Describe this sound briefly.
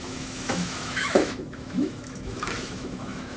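A cardboard shipping box being opened: the tape across the top is cut and the flaps are pulled back.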